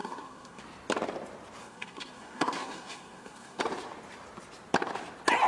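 Tennis ball struck back and forth by rackets in a doubles rally on a hard court: about six sharp pops, roughly one every second, with a short voice rising just before the end.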